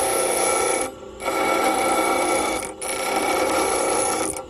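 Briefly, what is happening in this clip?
Bench grinder wheel grinding down a metal threaded screw adapter, taking off the bulk of the material as the piece is turned against the wheel to keep it round.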